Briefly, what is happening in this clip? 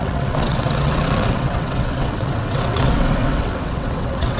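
JCB 3CX backhoe loader's diesel engine running steadily as the machine works, its level rising and falling.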